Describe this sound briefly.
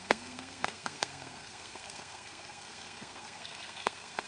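Steady even hiss like light rain.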